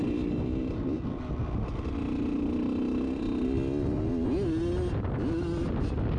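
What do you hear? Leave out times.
Dirt bike engine running as the bike is ridden.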